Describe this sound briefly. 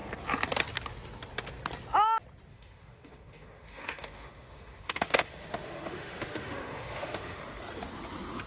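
Skateboard wheels rolling on smooth concrete with the board clacking sharply against the ground several times.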